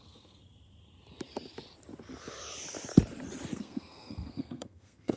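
Soft rustling with scattered small clicks, one sharp knock a little past halfway, and a few more clicks near the end.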